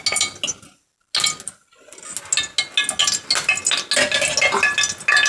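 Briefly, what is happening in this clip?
Scattered small crackles and pops of cooking oil heating in a hot non-stick frying pan as more oil goes in.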